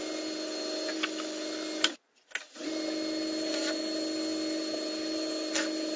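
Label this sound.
lathe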